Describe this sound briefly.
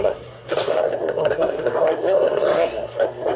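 Handheld fetal Doppler monitor picking up an unborn baby's heartbeat: whooshing, staticky sound over a steady electrical hum, coming and going in stretches as the probe finds and loses the heartbeat.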